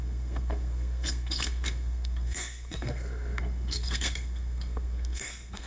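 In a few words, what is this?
center punch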